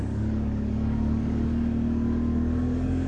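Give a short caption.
Can-Am Outlander XMR 570's V-twin engine running while the ATV is ridden.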